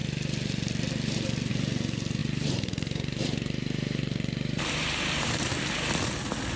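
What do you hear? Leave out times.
A wheeled string trimmer's 6.5 hp four-stroke engine runs steadily while its nylon line head cuts vegetation, with scattered ticks.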